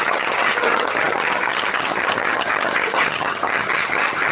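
Audience applauding: many people clapping at once, steadily.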